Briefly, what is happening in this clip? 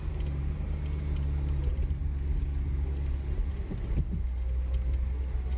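Off-road vehicle engine running as it drives slowly along a dirt trail, a steady low drone with scattered knocks and rattles from bumps.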